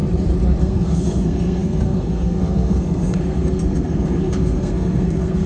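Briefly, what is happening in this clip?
Jet airliner cabin noise while taxiing: a steady low rumble from the engines at taxi power, with a constant hum over it.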